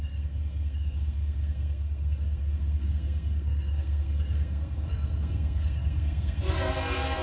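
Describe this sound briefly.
GE diesel freight locomotives passing close by with a loud, steady engine rumble.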